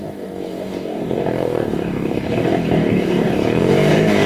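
Kawasaki Bajaj KB100's two-stroke single-cylinder engine running as the motorcycle rides up close, growing steadily louder. Its pitch dips and rises again with the throttle near the end.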